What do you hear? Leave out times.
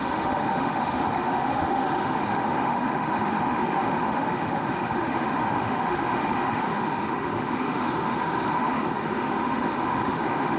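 Hand-held gas torch running on kitchen LPG, burning with a steady hiss as its flame heats a melting dish of gold.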